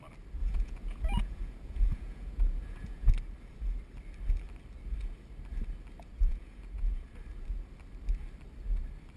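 Footsteps through long grass picked up by a body-worn camera: regular dull thumps about two a second, with a few sharper knocks of handling noise.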